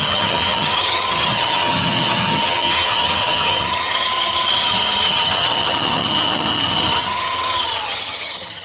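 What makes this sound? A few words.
power tool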